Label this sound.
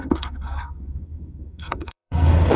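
impact wrench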